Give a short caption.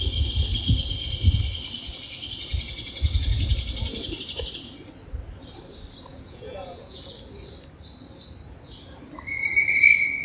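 Outdoor birdsong and insect sound among park trees.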